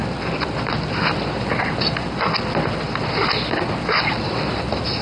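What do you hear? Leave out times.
Hands handling and pressing paper and fabric onto glued cardboard over a cutting mat.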